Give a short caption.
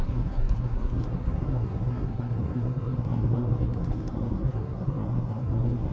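A moving car's steady low rumble of engine and road noise, with a few faint ticks.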